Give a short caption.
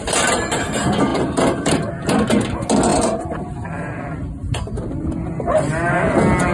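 Ewes and lambs bleating repeatedly in a crowded race.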